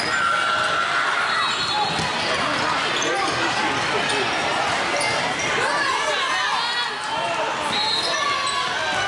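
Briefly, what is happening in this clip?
A youth basketball game in a gym: a basketball bouncing on the hardwood court under constant talking and shouting from players and spectators.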